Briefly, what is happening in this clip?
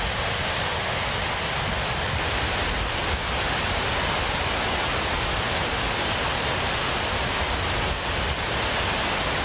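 Floodwater from Lake Conroe's raised level rushing through the open spillway gates of the Lake Conroe dam and churning in the whitewater below: a loud, steady rush of falling water.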